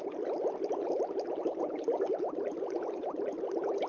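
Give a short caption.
Steady bubbling and trickling of aquarium water, as from a filter or air stone, with an even fine crackle that does not change.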